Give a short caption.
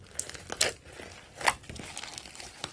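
Glossy slime mixed with foam beads being squeezed and kneaded by hand: a run of irregular wet clicks, pops and crackles as air pockets burst and the beads are pressed.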